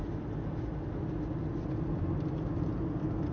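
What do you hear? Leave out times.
Steady engine and road noise of a car driving, heard from inside the cabin.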